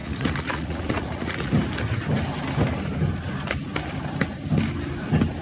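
Brittle reformed gym chalk snapped and crumbled by hand, a run of sharp, irregular crunchy cracks. Under it is a steady low background rumble.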